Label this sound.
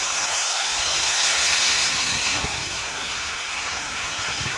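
race car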